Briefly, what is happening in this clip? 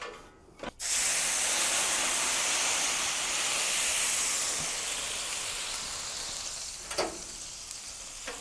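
Scraper pushing leftover food across the hot ceramic-coated plate of a Pit Boss Ultimate gas griddle in repeated short strokes.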